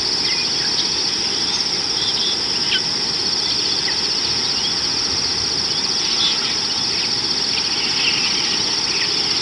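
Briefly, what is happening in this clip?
Steady high-pitched drone of an insect chorus, with short chirps scattered through it and a low even rumble underneath.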